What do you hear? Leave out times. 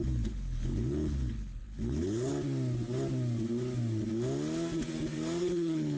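Mazda Skyactiv-G four-cylinder petrol engine revving in a series of quick blips.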